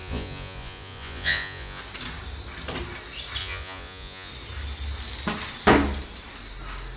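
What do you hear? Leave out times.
A door being opened by its handle: scattered clicks and knocks from the handle and latch.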